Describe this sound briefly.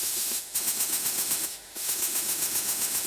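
Twin oscillating-cylinder model steam engine running on compressed air, a steady hiss of air with fast, even exhaust beats from the cylinders. Part of the hiss is a blow from the left-hand cylinder, whose face is not sealing tightly against the port face.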